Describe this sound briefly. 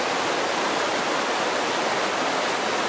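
Creek rapids rushing steadily over boulders: a constant rush of white water with no breaks.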